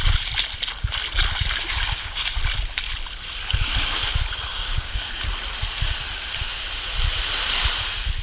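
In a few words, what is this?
waves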